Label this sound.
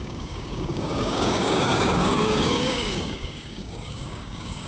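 RC car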